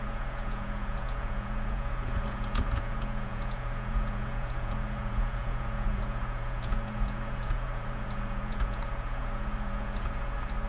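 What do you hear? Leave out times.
Computer keyboard keystrokes, irregular and scattered, while working in 3D software, over a steady background hum.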